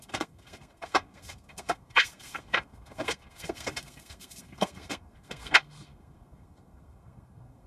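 Wooden 2x4 boards knocking and clunking as they are carried and stacked by hand: a run of irregular knocks, the loudest about five and a half seconds in.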